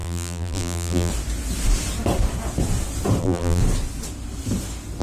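Cardboard boxes being handled and set down, with footsteps on a wooden floor: a series of separate knocks and thuds, the loudest a little after three seconds in.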